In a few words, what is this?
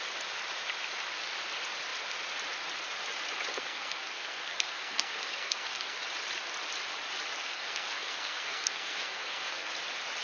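campfire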